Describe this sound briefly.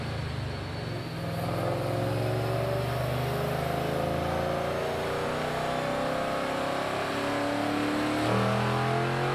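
Ford Mustang's engine running on a chassis dynamometer. It holds a fairly steady note.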